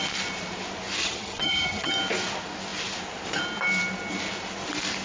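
Slotted metal spatula stirring grated coconut in a steel kadai: a soft scraping rustle broken by sharp metal clinks against the pan that ring briefly, two close together about one and a half seconds in and another about three and a half seconds in.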